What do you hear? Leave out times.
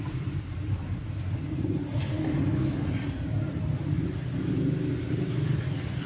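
An engine running steadily, its pitch wavering up and down as if lightly revved, with a few faint knocks over it.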